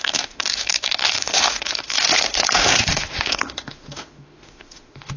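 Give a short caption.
Plastic trading-card pack wrappers being torn open and crumpled by gloved hands: three long bursts of crinkling, with quieter card handling in between.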